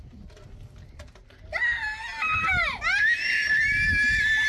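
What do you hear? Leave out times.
A person screaming.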